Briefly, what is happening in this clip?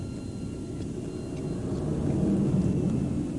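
Steady low road rumble beside a highway.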